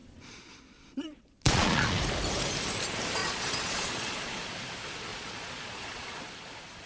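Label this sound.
noise burst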